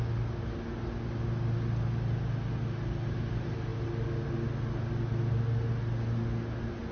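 Steady low mechanical hum with a few faint steady tones above it, dipping slightly about half a second in and again near the end.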